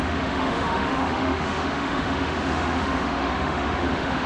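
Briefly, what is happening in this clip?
Mitsubishi pallet-type inclined moving walkway (autoslope) running at its slow steady speed: an unbroken mechanical hum with a constant low drone from its drive and pallets.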